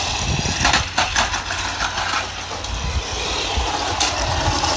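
Electric Tamiya radio-controlled off-road car running over loose gravel: a steady crunch and scatter of stones under the tyres, with a few sharp clicks.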